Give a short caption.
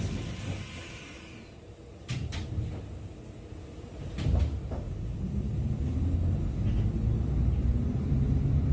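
Inside an LVS-97K articulated tram: a hiss and sharp clicks while it stands at the stop.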